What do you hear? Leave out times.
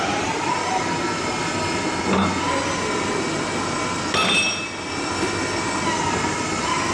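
Machine-shop machinery running steadily, with a few sharp knocks.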